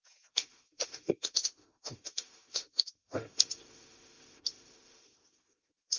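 Typing on a computer keyboard: a quick, irregular run of keystrokes over the first four seconds, then two single key presses.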